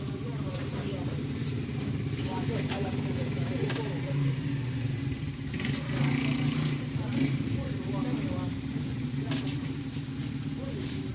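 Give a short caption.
A steady low motor-like hum runs under faint murmuring voices, with a few light knocks.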